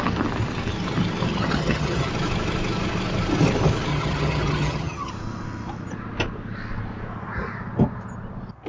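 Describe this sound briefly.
Toyota Corolla running at low speed and idling, a steady hum.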